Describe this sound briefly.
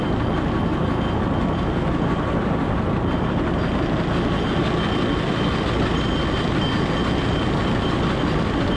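Rail kart rolling along old jointed track: steel wheels rumbling steadily on the rails.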